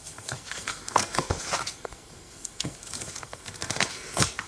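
Plastic pocket pages of a trading card binder crinkling and rustling as a page is turned: a run of irregular crackles and ticks, the sharpest near the end.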